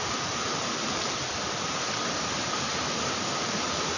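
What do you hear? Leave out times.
Steady rushing of a forest river's water running over rocks.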